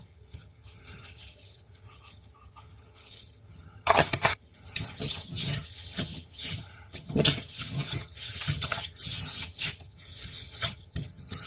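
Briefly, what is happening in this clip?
Slime covered in small foam beads, pressed and kneaded by hand.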